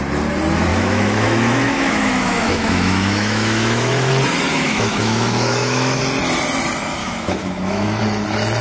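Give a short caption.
Diesel truck engine pulling away close by, its pitch climbing several times in steps as it goes up through the gears, getting louder as it passes.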